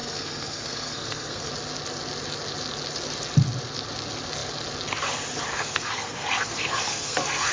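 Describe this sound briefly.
Butter and grapeseed oil sizzling in a cast-iron skillet.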